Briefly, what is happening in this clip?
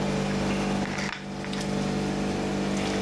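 Steady low hum of a running machine motor.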